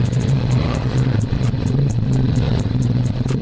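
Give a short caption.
Sigma 250 sport motorcycle's engine and exhaust running at steady low revs while the bike is ridden along the road, with a fast even exhaust pulse.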